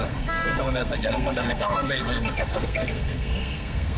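A man speaking in Telugu over the background noise of street traffic, with a brief steady tone about half a second in.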